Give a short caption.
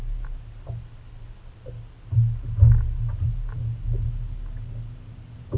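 Small waves slapping against a bass boat's hull: a low rumble with irregular thuds and knocks.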